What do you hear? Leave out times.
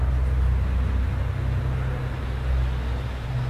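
Road traffic: a low, steady rumble of a motor vehicle's engine close by, over general road noise, swelling and easing a little.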